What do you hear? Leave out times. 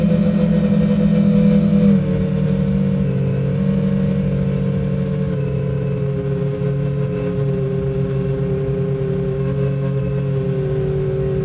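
Brushless motors and tri-blade 51499 propellers of a 4S FPV quadcopter, heard from the onboard camera.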